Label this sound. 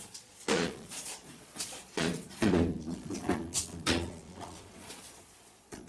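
washing machine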